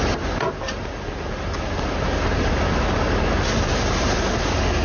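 Steady rushing workshop noise over a low hum, with a single sharp knock about half a second in.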